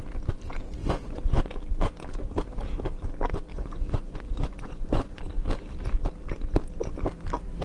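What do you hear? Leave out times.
Close-miked eating of raw shrimp in chili sauce: biting and chewing, with many quick wet clicks and crunches.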